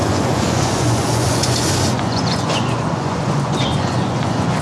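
Metal tongs clicking lightly a few times against the grill grates and skewers as swordfish skewers are lifted off a gas grill, over a steady low hiss.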